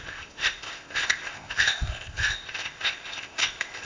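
Salt mill being twisted over a pot, giving clusters of dry ratcheting clicks a few times a second as salt is ground in.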